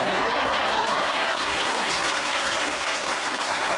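Theatre audience clapping: the applause breaks out suddenly and keeps going, many hands at once.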